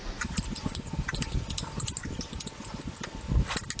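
Metal spoon and chopsticks clinking and scraping against a metal bowl as bibimbap is stirred, a quick irregular run of small clicks.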